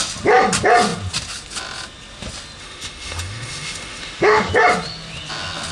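A dog barking: two quick barks about half a second in, then another two about four and a half seconds in.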